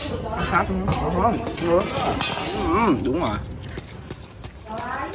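A wooden stick knocks and prods the charred, baked clay crust of a clay-roasted chicken, making scattered sharp taps and knocks with some crumbling, while voices talk over it.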